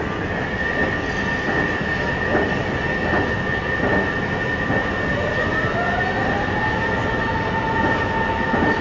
berlin südkreuz, elevators and escalators - escalator 1st floor
recorded some transportation devices while waiting for a train arrival.